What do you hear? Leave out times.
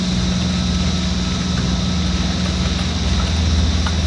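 Motorboat engine running steadily with a low hum, under a light outdoor hiss.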